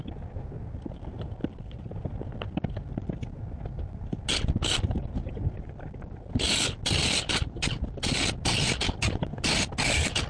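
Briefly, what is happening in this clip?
Wooden deck being torn out.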